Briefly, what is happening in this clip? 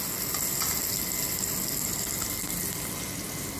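Bacon, mushrooms and onions frying in oil in a pan with a steady sizzle.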